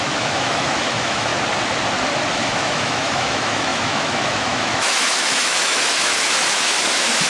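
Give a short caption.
Steady rush of running water.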